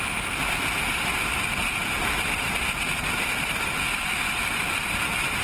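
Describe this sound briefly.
Motorcycle cruising at a steady speed, heard from a camera on the bike: a steady rush of wind over the microphone with road and engine noise beneath it.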